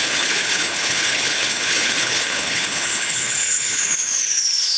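Turbomachine TJ-1000 single-spool turbojet with a four-stage axial compressor, running with a loud rushing roar and a high compressor whine. About three seconds in, the whine starts to fall steadily in pitch as the spool slows down.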